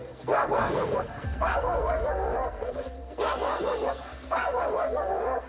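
Large, aggressive dog barking in quick, unbroken volleys: one long bout, then two shorter ones.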